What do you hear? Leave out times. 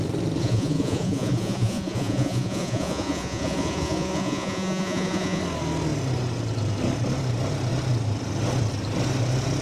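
ATV (quad bike) engines running as a group of them rides along, the engine note rising and falling with the throttle.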